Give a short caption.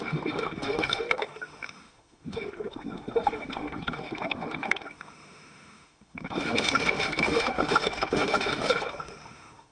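Scuba regulator breathing underwater: about eight slow breaths, each exhalation a burst of bubbling that starts suddenly and fades away before a brief quiet inhale. The steady, deliberate rhythm is breathing used to control buoyancy.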